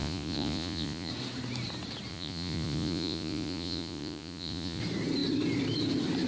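Small birds chirping and singing, with a low steady rumble beneath.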